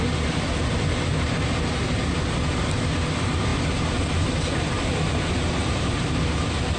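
Steady low rumble of an Alishan Forest Railway passenger train rolling slowly into a station, heard from inside the carriage.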